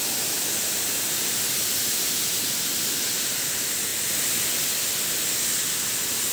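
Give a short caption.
Waterfall and rapids in high flow: a loud, steady rush of white water pouring over stepped rock ledges.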